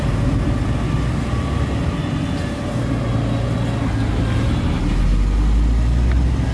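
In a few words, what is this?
diesel engine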